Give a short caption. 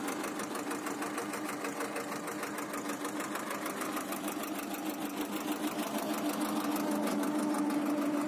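Farm tractor's diesel engine running steadily under load while pulling a row-crop cultivator, with a fast, even clatter.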